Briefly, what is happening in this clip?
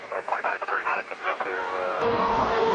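Crackly radio voice communications with clicks and a steady high tone.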